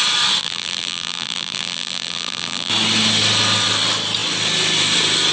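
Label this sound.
angle grinder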